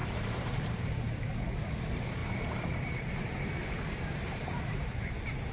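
Small waves washing up onto a sandy beach, over a steady low rumble.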